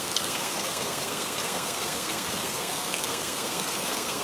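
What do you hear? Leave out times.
Steady rain falling, an even hiss with no breaks.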